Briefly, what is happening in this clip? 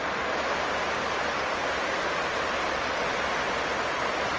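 Steady, even rushing noise of an outdoor scene.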